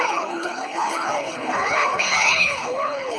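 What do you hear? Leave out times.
Many children's voices talking and calling out over one another, a steady hubbub of young voices.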